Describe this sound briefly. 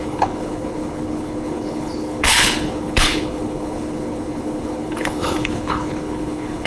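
Handling of a wooden-stocked .30-06 bolt-action rifle.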